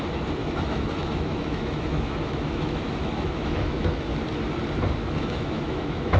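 Bombardier R142 subway car running along the track, heard from inside the car: a steady low rumble of wheels and running gear, with a single sharp knock near the end.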